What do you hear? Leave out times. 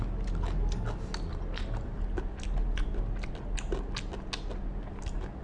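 Close-miked mouth sounds of a person chewing a mouthful of spicy gopchang fried rice: wet smacks and sharp little clicks at irregular intervals.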